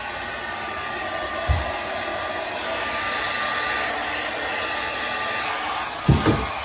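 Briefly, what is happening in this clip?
Handheld hair dryer running steadily as it blows on wet hair: an even rush of air with a faint motor whine. A few low thuds sound through it.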